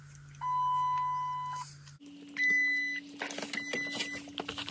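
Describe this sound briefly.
Dodge Charger's dashboard warning chimes going off while the PCM is being reflashed and the cluster has lost bus communication: one lower chime.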